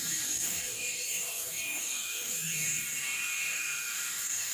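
Electric hair clipper running steadily with an even buzz as it shaves a baby's hair.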